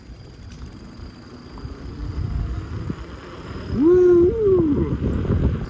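Wind buffeting the microphone and bicycle tyres rolling on asphalt while coasting downhill, the rumble growing louder as speed builds. About four seconds in, a short high call from a rider's voice rises, holds and falls, the loudest sound here.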